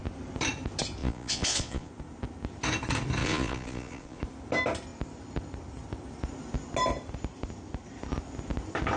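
Kitchen clatter: scattered knocks and metallic clinks of cookware and utensils, a few of them ringing briefly, with a short hiss near the end.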